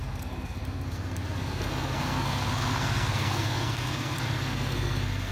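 Vehicle engine running steadily, growing louder from about one and a half seconds in and easing off near the end.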